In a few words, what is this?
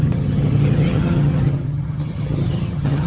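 railcar engine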